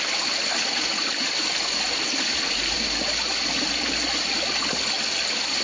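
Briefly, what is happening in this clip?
Shallow rocky stream trickling steadily over stones, with a few small splashes as a cloth is washed in it. A steady thin high-pitched whine runs behind it.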